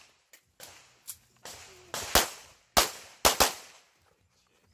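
A string of handgun shots fired during a practical pistol stage. There are a few fainter cracks in the first two seconds, then four loud shots, the last two in quick succession.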